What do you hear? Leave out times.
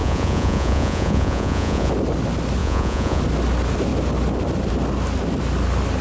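Motorboat running at speed: a steady low engine drone under the rush of its churning wake, with wind buffeting the microphone.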